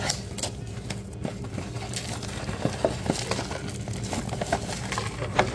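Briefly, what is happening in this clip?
Clear plastic shrink-wrap on an instant-noodle cup crinkling and crackling as it is peeled off by hand, in an uneven string of sharp crackles.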